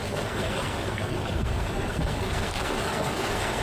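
Sea water washing and splashing against rocks, with wind on the microphone, growing louder toward the end.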